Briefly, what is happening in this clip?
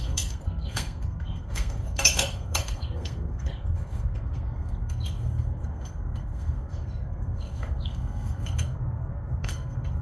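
Scattered metallic clinks and knocks of hand tools against motorcycle engine and exhaust parts.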